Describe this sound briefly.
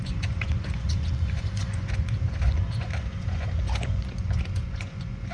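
Baby macaque sucking milk from a feeding bottle's teat: small, irregular wet clicks and smacks, over a steady low hum.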